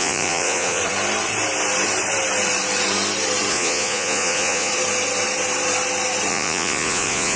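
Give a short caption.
Sonalika 750 tractor's diesel engine running steadily.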